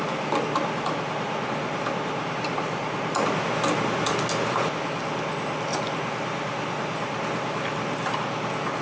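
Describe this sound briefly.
Scattered small metallic clicks and taps of screws and a Torx wrench as the bar is screwed back onto a Braillo magnet rack.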